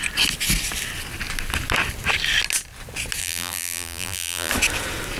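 Scattered, irregular light clicks, clinks and knocks of steel being handled on a workbench around a small hand-lever guillotine shear.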